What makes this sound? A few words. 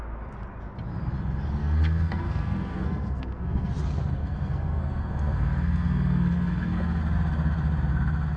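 engine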